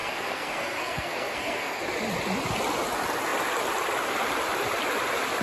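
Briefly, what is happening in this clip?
Shallow woodland stream running over rocks and riffles, a steady rushing babble of water.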